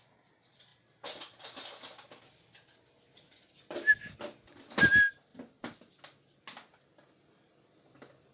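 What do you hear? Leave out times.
Syringe feeding of a small parrot in a wire cage.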